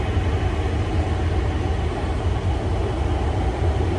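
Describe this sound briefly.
KiHa 183 diesel railcar set running slowly on the approach into a station: a steady low rumble from its engines and running gear.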